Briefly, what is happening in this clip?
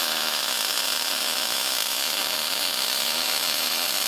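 MIG welder arc laying a bead around a notched steel tube joint, a steady hiss in two runs.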